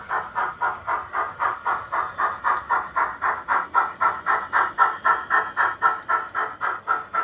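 A Hornby 'Sir William Stanier' model steam locomotive with a Youchoos DCC sound decoder, playing steam exhaust chuffs through its small onboard speaker as it runs past. The chuffs come in a quick, even beat of roughly four to five a second.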